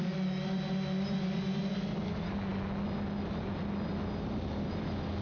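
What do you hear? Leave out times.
Quadcopter drone's propellers whirring in a steady, loud hum.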